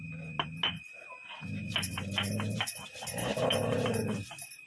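A dog growling low in three stretches of about a second each, with short breaks between them, and a few sharp clicks over it.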